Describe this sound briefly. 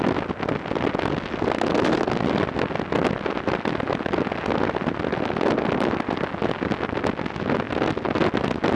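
Wind buffeting the microphone on a moving Yamaha XJ900 Diversion motorcycle, a steady rushing noise with constant gusts over the bike's road and engine noise.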